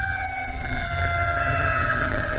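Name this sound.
siren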